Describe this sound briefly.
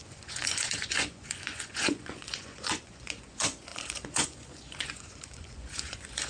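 Glossy glitter slime being pulled, folded and squeezed by hand, giving off a string of sharp wet clicks and pops.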